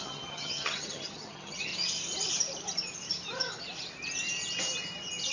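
Caged lovebirds chattering and chirping in a dense, continuous high-pitched stream. Two long, level whistled notes stand out, one at the start and another about three and a half seconds in.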